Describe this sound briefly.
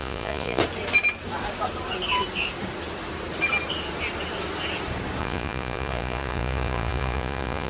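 Mercedes-Benz Citaro city bus idling at a stop, heard from the cabin.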